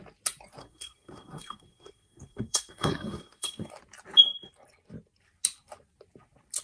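Close-up chewing and biting of juicy fruit, with several sharp clicks of a metal fork against plastic containers. There is a brief high squeak just before four and a half seconds in.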